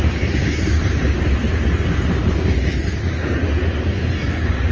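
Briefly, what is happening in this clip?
Black tank cars of a freight oil train rolling past, a steady loud noise of steel wheels running on the rails.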